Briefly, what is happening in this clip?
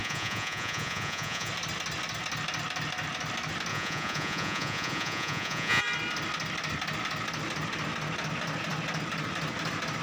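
HMT 2511 tractor's diesel engine running steadily while the tractor stands still.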